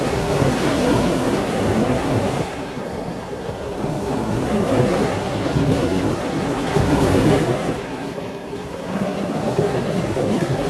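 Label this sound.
ocean surf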